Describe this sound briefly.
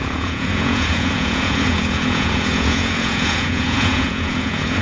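Dirt bike engine running as the bike is ridden, its note rising and falling with the throttle.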